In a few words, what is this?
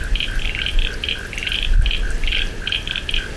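animal call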